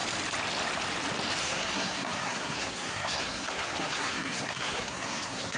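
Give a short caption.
Small waves washing over a pebble beach.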